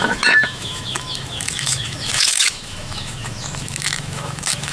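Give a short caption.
Green husks being torn and peeled off young baby corn ears by hand: irregular crisp crackles and rips.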